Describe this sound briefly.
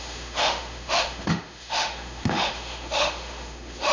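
A man's heavy, rapid panting.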